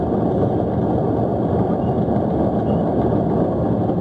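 Fishing boat's engine running steadily, a loud, even mechanical noise that does not change in pace.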